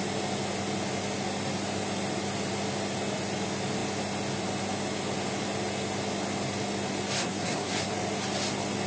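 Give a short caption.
Hotpoint Ariston front-loading washing machine running in the last minutes of its quick 30-minute wash programme, the drum turning with a steady motor hum.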